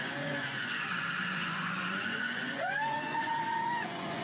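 Drift cars' engines running hard with tyres squealing, heard from inside the cabin of a drifting car; a sharp tyre squeal rises about two and a half seconds in, holds for about a second and cuts off.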